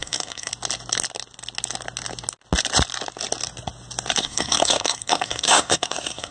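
Foil wrapper of a Panini Prizm basketball trading card pack being torn open by hand: a run of crinkling, tearing crackles with a few sharp clicks, two of them close together about two and a half seconds in.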